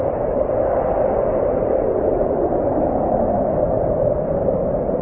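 Steady, unbroken roar of a large explosion's rumble, with no separate blasts.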